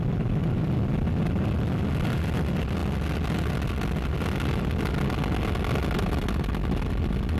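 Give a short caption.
Ariane 5 rocket at liftoff, its Vulcain main engine and two freshly ignited solid rocket boosters producing a steady, deep rumble.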